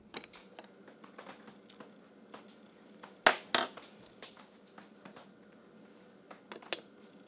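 Glass clinks and small taps from a glass teapot and its glass infuser being handled, with two loud clinks about halfway through and another sharp one near the end.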